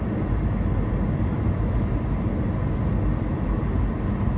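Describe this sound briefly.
Steady cabin noise of an Airbus A320 on final approach, heard from inside the cabin: a low rumble of engines and airflow with a faint steady whine above it.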